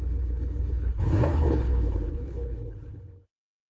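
Chevrolet Monte Carlo SS engine running loudly, revved once about a second in, then dying away before cutting off suddenly.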